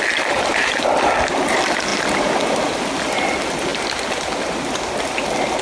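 Shallow woodland stream trickling steadily, with a couple of louder noises in the first second and a half.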